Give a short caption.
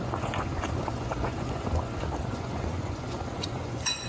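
Beef shank broth boiling hard in an enameled pot, a steady bubbling with small pops and clicks, while a metal ladle skims off the scum.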